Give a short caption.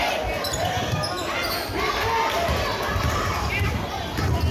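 A basketball dribbling and bouncing on a hardwood gym floor, with spectators' voices echoing in the gym.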